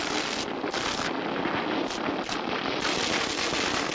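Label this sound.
firecrackers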